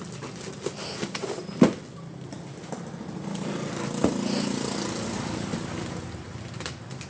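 A woven plastic sack rustling as it is pulled off a taped cardboard box, with a sharp knock of the box against the concrete floor about one and a half seconds in and a softer one a couple of seconds later. A steady low motor hum runs underneath.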